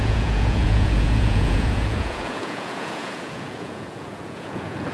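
Ocean surf breaking on a reef below cliffs, heard as a steady rushing noise, with wind buffeting the microphone. A heavy low rumble of wind drops away about two and a half seconds in.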